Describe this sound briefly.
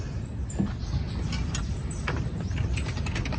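Canvas of a Campings World UpCamp rooftop tent rustling and flapping as it is folded inward by hand, with scattered light clicks and knocks from its frame and fittings.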